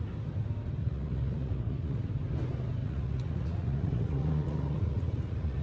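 Steady street traffic noise: a continuous low hum of motor vehicle engines running nearby.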